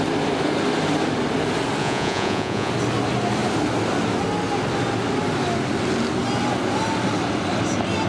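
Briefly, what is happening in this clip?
A pack of dirt-track race cars' V8 engines running together, loud and steady, with individual engines' pitch wavering up and down as they go around the track.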